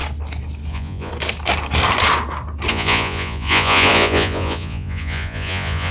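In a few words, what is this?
plastic film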